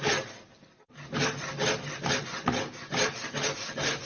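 Chef's knife chopping raw tuna into small cubes on a cutting board: regular knocks of the blade through the fish onto the board, about two a second, with a short pause about a second in.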